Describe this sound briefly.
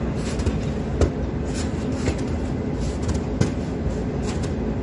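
A mouse click.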